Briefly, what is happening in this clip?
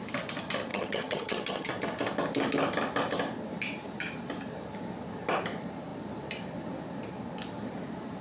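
A long metal spoon stirring a drink in a tall glass, clinking against the glass.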